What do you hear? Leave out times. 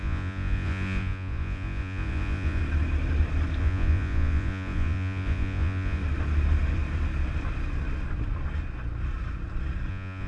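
Honda TRX450R sport quad's single-cylinder four-stroke engine running as the quad rides along a dirt trail, its pitch shifting a little with the throttle.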